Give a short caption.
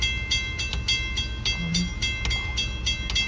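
Freight train of gondola cars rolling across a road crossing.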